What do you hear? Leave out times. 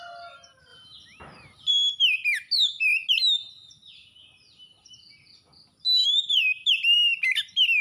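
Oriental magpie-robin singing.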